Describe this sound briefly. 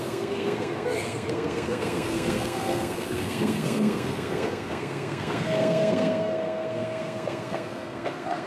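JR 205 series 3100 electric train pulling out, its motor hum rising slowly in pitch as it gathers speed, with wheels clacking over rail joints.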